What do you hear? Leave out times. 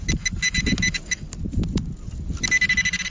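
Handheld metal-detecting pinpointer probing a clump of dug soil: it gives a rapid run of beeps.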